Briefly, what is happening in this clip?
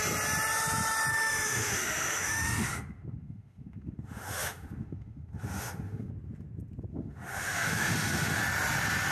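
Kobalt cordless electric chainsaw cutting a downed oak log: a steady motor whine whose pitch sags several times as the chain loads up in the cut.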